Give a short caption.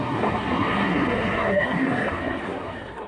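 Passenger train of yellow-and-blue coaches running past at speed: a steady rush of wheels on rail with clickety-clack over the rail joints.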